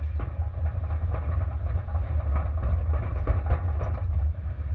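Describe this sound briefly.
Onboard sound of a long-travel Subaru Outback racing over a rocky dirt track: a deep rumble with constant rattling and clatter from stones and the suspension. It starts quieter just after the cut and builds steadily louder as the car picks up speed on the rough ground.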